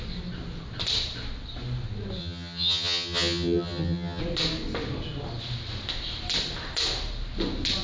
Small village, Small pier, In the visitor center
Penghu County, Baisha Township